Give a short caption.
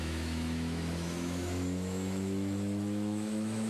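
Nissan SR20DET turbocharged inline-four on a chassis dyno making a full-throttle pull.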